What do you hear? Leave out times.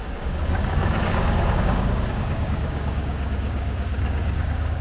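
Expedition truck's diesel engine running steadily on a dirt mountain track.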